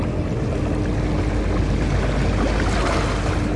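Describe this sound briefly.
Four-masted barque under engine power with sails furled, its engine heard as a steady distant hum that fades in and out, over wind on the microphone and river water washing at the shore.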